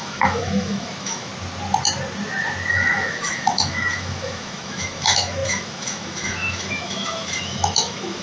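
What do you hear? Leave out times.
Computer mouse clicking.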